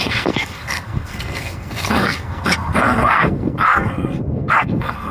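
Small Yorkshire terrier barking in a run of short barks, sparse at first, then louder and closer together from about one and a half seconds in.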